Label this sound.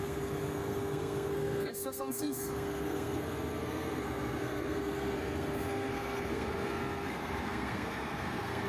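diesel locomotive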